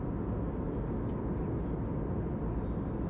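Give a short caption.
Steady cabin noise of an Airbus A320neo in flight, heard inside the cabin: an even, deep rush of engine and airflow noise, with a faint steady tone running through it.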